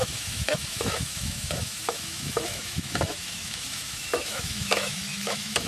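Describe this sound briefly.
Water lily stems and pork sizzling in a frying pan, with a wooden spatula scraping and clicking against the pan as they are stirred.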